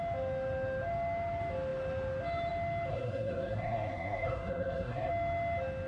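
A two-tone warning alarm switching steadily between a lower and a higher note about every two-thirds of a second, over the low rumble of a diesel locomotive pulling a passenger train.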